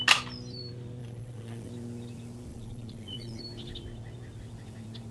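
A few short, faint bird chirps over a steady low hum, with a couple of light clicks near the start.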